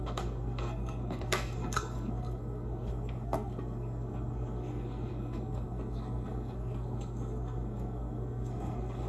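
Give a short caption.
Close-up mouth sounds of someone chewing oven-baked squid.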